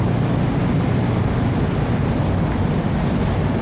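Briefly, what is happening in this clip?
Wind gusting on the microphone over the wash of harbour water.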